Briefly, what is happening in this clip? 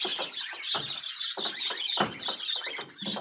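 A flock of caged love birds (small parrots) chattering and screeching without pause, with short flaps of wings.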